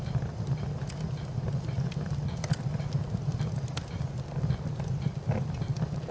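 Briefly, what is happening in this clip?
Wood fire burning: a steady low rumble with irregular sharp crackles and pops.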